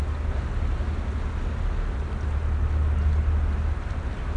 Bosporus soundscape from Istanbul Modern balcony
ship, ferry and air traffic on the Bosporus